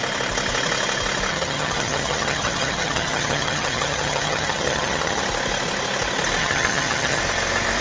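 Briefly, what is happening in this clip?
BMW SUV engine idling steadily as the car's tyre presses slowly down onto a soccer ball.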